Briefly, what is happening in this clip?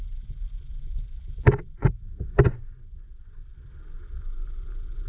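Muffled low rumble of river water moving around an underwater camera.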